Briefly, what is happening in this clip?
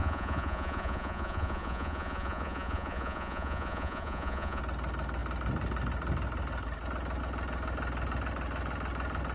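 Tractor engine running steadily, with a deep low rumble underneath.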